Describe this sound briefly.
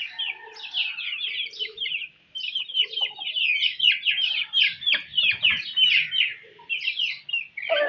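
Aseel chickens clucking over a constant high, rapid chirping chatter, broken by a few short loud rustling bursts.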